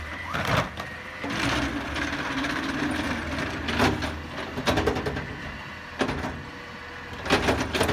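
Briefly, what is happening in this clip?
Autocar ACX garbage truck with a McNeilus ZR automated side-loader arm gripping, lifting and dumping wheeled trash carts. The truck's engine runs throughout and rises and falls in pitch as the hydraulic arm works. A string of sharp bangs and knocks comes from the cart being shaken out over the hopper and set back down.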